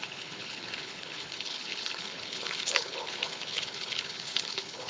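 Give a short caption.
Bicycle tyres rolling over a dirt and gravel trail: a steady crackling crunch with scattered clicks.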